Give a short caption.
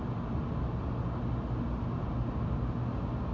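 Steady low hum and rumble inside a car of an 800 series Shinkansen train, with a constant low drone and no change in level.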